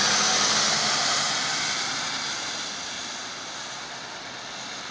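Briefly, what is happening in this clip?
Road traffic on wet streets: a vehicle passes close by.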